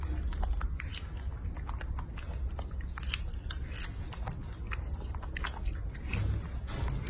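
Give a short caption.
Baby monkey biting into and chewing a large strawberry: a close, irregular run of small clicks and smacks from its mouth, over a low steady rumble.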